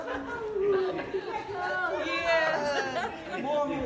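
Several people chattering over one another in a large room, with one voice rising high and excited a little past two seconds in.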